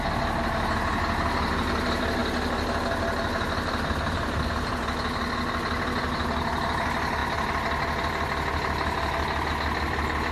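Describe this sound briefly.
Heavy truck's diesel engine running steadily, a constant low rumble with a steady hum over it.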